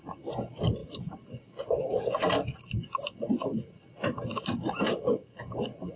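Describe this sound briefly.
TI-84 Plus graphing calculator being set down on a desk and its plastic keys pressed: a string of irregular small clicks and knocks.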